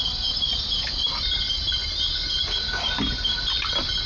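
Steady chorus of night insects chirping, a high pulsing chirp repeating evenly throughout, with a couple of soft knocks near the end.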